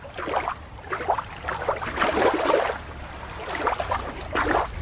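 Shallow water lapping and splashing in uneven washes over a low steady rumble, with a small splash near the end as a toy drops into the water.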